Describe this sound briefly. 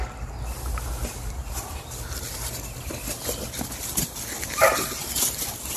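Presa Canario dogs, a 14-week-old puppy and its mother, playing tug-of-war on a hanging toy and giving about five short barks.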